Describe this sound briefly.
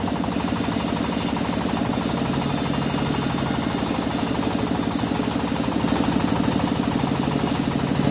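Sawmill band saw ripping a mahogany log lengthwise into a board: a loud, steady machine noise with a low hum and a fast, even pulsing that holds the whole time.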